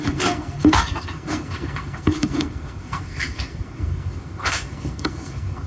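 Silicone spatula stirring thick glue-based slime in a bowl: faint scraping and sticky squelching, with a few sharp knocks of the spatula against the bowl, the loudest about half a second in.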